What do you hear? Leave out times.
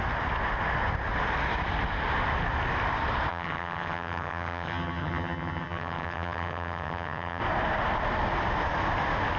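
Steady wind noise buffeting the microphone of a bicycle-mounted action camera while riding, over the rumble of tyres on a gravel path.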